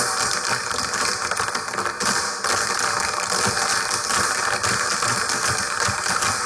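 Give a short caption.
Tap shoes of a large group of dancers striking a stage floor, a fast, dense stream of sharp metal taps that begins abruptly.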